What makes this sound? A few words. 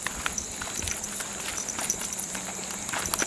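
footsteps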